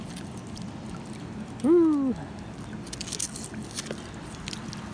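Scattered light clicks and rattles from a fishing rod and spinning reel stuck to a neodymium fishing magnet as they are handled, with one short pitched vocal sound about two seconds in that rises and then falls.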